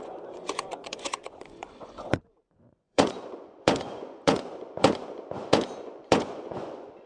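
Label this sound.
gunfire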